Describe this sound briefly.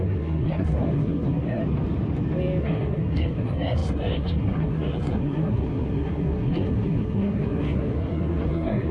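Steady low rumble and hum of a passenger train, heard from inside the carriage, with faint voices over it.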